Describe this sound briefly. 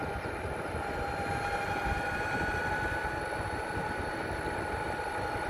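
Electric mountainboard's motors whining as it rides, over a steady rumble of tyres and wind.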